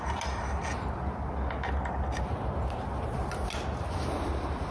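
A few faint, light clicks and ticks, the sharpest about half a second in and again around three and a half seconds, over a low steady hum.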